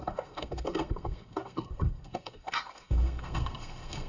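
Scattered small metallic clicks and taps of a flare-nut wrench working the clutch line fitting on top of a clutch master cylinder, with one sharper click nearly two and a half seconds in.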